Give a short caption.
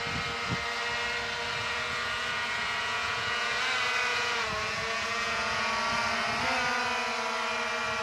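EHang Ghost 2.0 quadcopter's motors and propellers whining steadily as it comes down.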